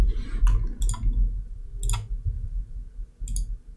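Computer mouse and keyboard clicks: about five sharp, irregularly spaced clicks with soft low thuds beneath them.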